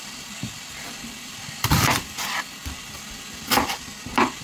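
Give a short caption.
Small kitchen knife slicing a peeled onion into strips on a plastic cutting board, each cut knocking on the board.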